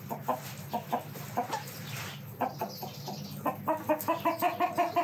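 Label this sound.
chicken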